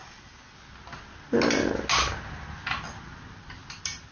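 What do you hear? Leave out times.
Hand-cranked pasta machine being handled: a few separate sharp clicks and a short knock.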